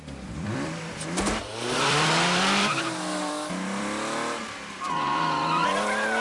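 BMW M5's straight-six engine revving hard under acceleration through several gear changes, the pitch climbing and dropping back at each shift, with a sharp knock about a second in and tyres squealing near the end.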